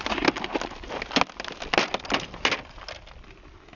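Insulation and plastic lining inside a Boeing 737 emergency exit door crackling and crinkling as they are pulled and torn by hand: a rapid, irregular run of snaps and rustles that thins out near the end.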